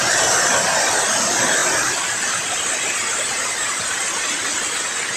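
Small river waterfall rushing and splashing steadily over rocks into a foamy pool, a little louder in the first couple of seconds.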